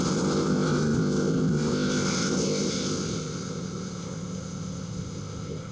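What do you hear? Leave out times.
Moki S-180 five-cylinder radial gas engine of a large RC La-7 warbird model, running steadily at low throttle.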